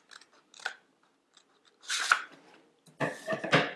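Scissors cutting through a paper sleeve pattern: faint clicks at first, then louder cuts about two seconds in and again near the end.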